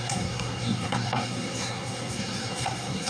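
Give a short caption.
Screwdriver tightening a long screw into the top cover of a Singer 974 sewing machine: faint, irregular clicks and ticks as the blade turns in the screw head.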